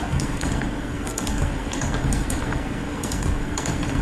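Irregular clicking of a computer keyboard and mouse, several sharp clicks a second, over a faint steady low hum.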